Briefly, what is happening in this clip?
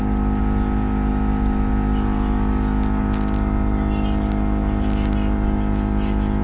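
A steady machine hum, with faint scattered clicks and crackles from a cutting wire being drawn under cracked touch glass to part it from the phone's display panel. The crackling is the broken glass cracking as the wire passes.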